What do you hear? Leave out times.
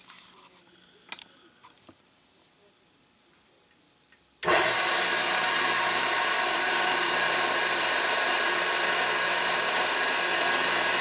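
A few light metal clicks from handling the drill holder.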